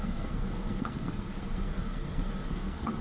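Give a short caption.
Muffled wind buffeting a glider-mounted camera in flight: a steady low rumble of airflow, with a few faint short ticks.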